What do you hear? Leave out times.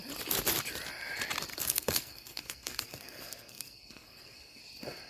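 Night insects, crickets, chirping steadily.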